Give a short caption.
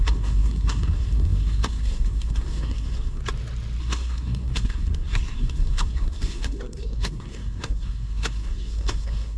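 A motor vehicle passes.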